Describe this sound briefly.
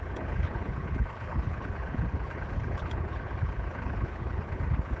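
Kioti tractor's diesel engine running steadily while the log loader's crane is worked.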